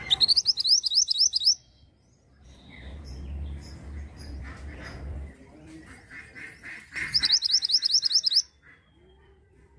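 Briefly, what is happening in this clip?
Caged black-headed mantenan singing.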